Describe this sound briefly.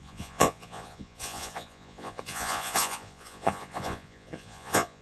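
Eggplant slices being handled and laid out on a large metal tray: a string of light clinks, taps and soft scrapes against the metal.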